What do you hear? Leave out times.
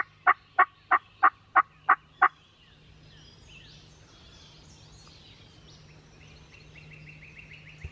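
Turkey yelping.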